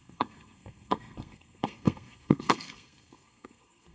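A scattering of sharp knocks and taps, about six in the first three seconds, the loudest near the middle, then quieter.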